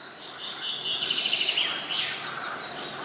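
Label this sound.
bird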